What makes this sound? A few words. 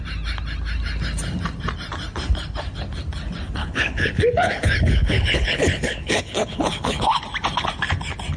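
laughter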